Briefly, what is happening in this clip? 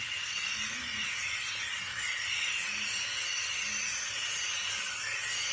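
Espresso machine steam wand hissing into a jug of milk, frothing it for a cappuccino.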